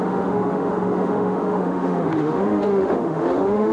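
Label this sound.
car engine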